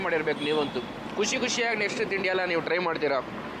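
A man speaking in two stretches, with a short pause about a second in, over low background noise.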